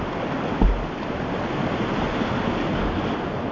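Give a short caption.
Fast river water rushing and splashing around a whitewater kayak's bow, a steady wash with a few sharper splashes.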